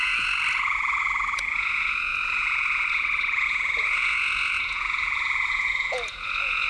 Downe, NJ, USA - bear swamp frogs
several frog species call from a roadside bog